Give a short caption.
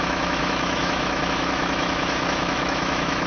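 MAN fire engine's diesel engine idling steadily.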